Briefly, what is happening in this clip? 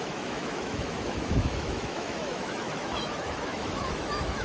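Shallow mountain river rushing over stones, a steady rushing noise, with wind on the microphone.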